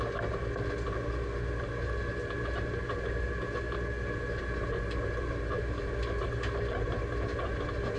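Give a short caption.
Deutz-Fahr 5100G tractor engine running steadily on the move, heard from inside the cab, with scattered light knocks and rattles.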